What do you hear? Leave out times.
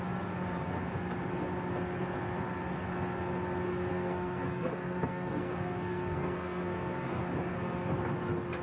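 Onboard running sound of a 117 series 100-bandai electric train at speed: a steady whine from the traction motors and gearing over rolling noise.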